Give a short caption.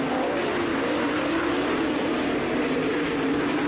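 Several dirt late model race cars' V8 engines running at speed together, a steady drone whose pitch wavers up and down.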